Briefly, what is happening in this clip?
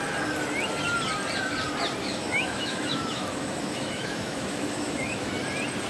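Rural outdoor ambience.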